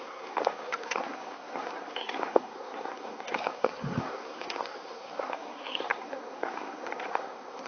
Walking on the road to a trailhead with a few other people. Recorded on Zoom H4 with binaural mics attached to my sunglasses.